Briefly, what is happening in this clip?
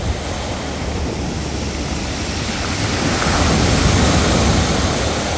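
Sea waves surging up a beach and washing back, rising and falling in slow swells with three bigger surges. A low rumble of wind on the microphone runs under it.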